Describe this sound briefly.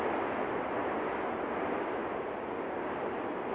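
Cumbre Vieja volcano erupting, its vents fountaining lava.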